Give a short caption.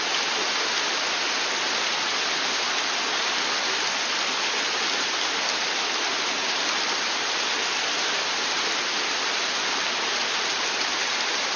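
Heavy tropical rain pouring steadily, an even hiss that does not let up.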